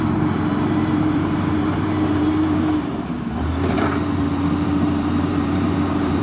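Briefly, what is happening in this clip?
Remote-control toy bulldozer driving on gravel: its electric drive motors and gearboxes whine, the pitch rising and falling again and again as it starts, stops and changes speed, with spells of low rumble in between.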